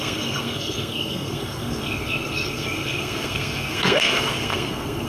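TaylorMade M2 7-iron swung and striking a golf ball: a brief swish, then a single sharp click of the clubface on the ball about two-thirds of the way in.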